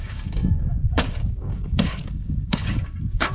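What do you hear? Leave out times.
Metal shovel digging into dry, stony earth: about seven sharp clacks as the blade strikes stones, with hissing stretches of dirt and gravel scraped up and tipped into a sieve.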